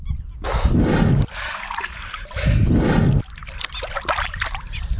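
Shallow lake water splashing and trickling as a person crawls through it, with two loud, heavy surges of sound about two seconds apart and scattered drips and small splashes between them.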